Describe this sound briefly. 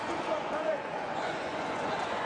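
Fencers' shoes squeaking on the piste.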